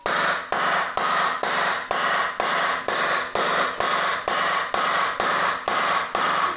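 Hammer blows on a log held against a black stove pipe, driving the pipe deeper into its mortared wall opening. About fourteen evenly spaced strikes, roughly two a second, each with a short ringing after it. They stop shortly before the end.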